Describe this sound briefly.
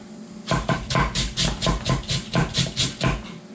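Kitchen knife chopping fresh lemongrass finely on a thick wooden cutting board.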